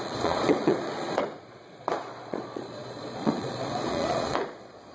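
Fireworks and firecrackers going off around the neighbourhood: a string of sharp bangs at varying distances, the two loudest about one and a half seconds in and near the end, with fainter pops and crackle between.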